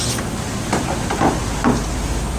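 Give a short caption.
Wooden fixture blocks knocking against the case clamp's bed as they are set down and slid into place: four sharp knocks.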